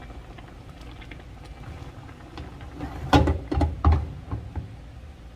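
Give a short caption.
Mung beans simmering in a pan as they are stirred and mashed with a plastic ladle: soft bubbling with light scrapes and taps.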